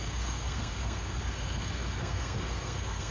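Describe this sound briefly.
Insects singing steadily in a high, even band. Beneath it, the low rumble of an approaching KiHa 200 series diesel railcar slowly grows louder.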